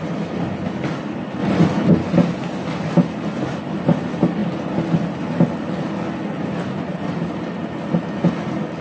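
A plastic spatula knocking and scraping against a non-stick frying pan while stirring sweet potato leaves in a steaming sauce: a run of irregular knocks, the loudest about two seconds in, over a steady background noise.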